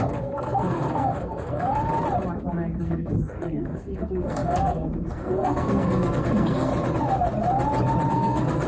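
Electric sewing machine stitching a seam in several runs: two short runs, then a longer one of about four seconds in the second half. The motor's whine climbs and falls in pitch as the machine speeds up and slows, over the rapid ticking of the needle.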